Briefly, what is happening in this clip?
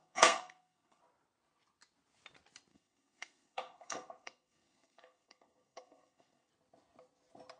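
Sharp metal clanks and knocks as a bench vise is set onto a steel pipe riser and its locking handle is worked.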